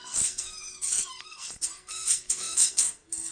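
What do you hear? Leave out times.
A dog chewing a squeaky toy, setting off rapid runs of high-pitched squeaks again and again.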